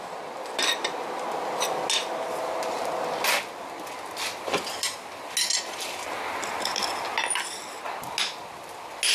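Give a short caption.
Hammer blows on a handled hot-cut chisel, driving it into leaf-spring steel on an anvil.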